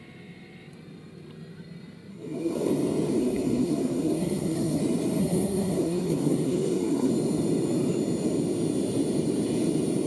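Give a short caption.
Jakadofsky Pro 6000 model turbine in a large-scale RC Aérospatiale Gazelle helicopter starting up.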